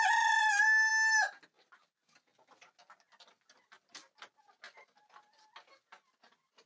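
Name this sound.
chicken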